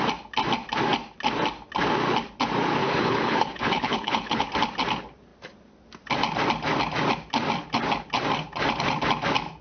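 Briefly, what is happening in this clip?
Food processor chopping strawberries: a few knocks and clicks.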